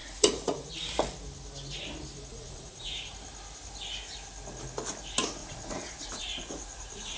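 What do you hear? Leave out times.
Metal ladle knocking and scraping against an aluminium cooking pot as frying masala is stirred.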